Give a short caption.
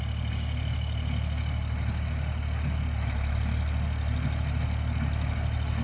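Bolinder-Munktell tractor engine running steadily as it pulls a Rivière Casalis medium-pressure baler through windrowed hay, growing louder as it approaches.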